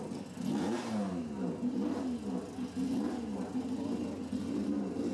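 Classic racing car engine being blipped, its revs rising and falling about once a second.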